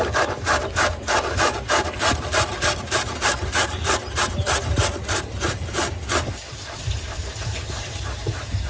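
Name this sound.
grater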